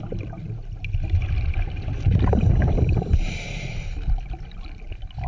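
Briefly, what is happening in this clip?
Scuba diver breathing through a regulator, recorded underwater: loud bubbling rumbles of exhaled air.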